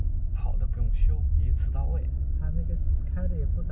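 Steady low rumble of engine and road noise inside a moving car's cabin, with a man's voice talking over it.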